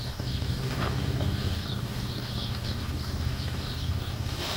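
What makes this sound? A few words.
motorcycle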